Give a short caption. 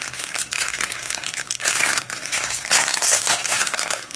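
Clear plastic wrapping around a strip of diamond-painting drill bags crinkling as hands handle and unroll it. The sound is a run of irregular rustles and crackles.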